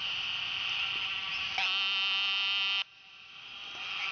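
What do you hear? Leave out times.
Eastern narrow-mouthed toads calling.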